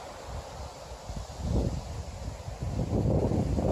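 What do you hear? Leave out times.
Wind gusting across the microphone, a rumbling, uneven rush that comes and goes.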